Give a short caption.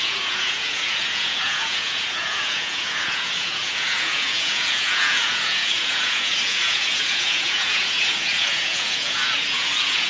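A dense, steady chorus of many wild birds chirping and calling at once from the treetops.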